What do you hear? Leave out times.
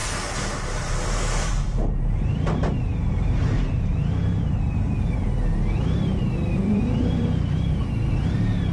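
Twin-turbo V6 of a 1200 hp Nissan GT-R R35 race car running loud, its pitch rising and falling with throttle.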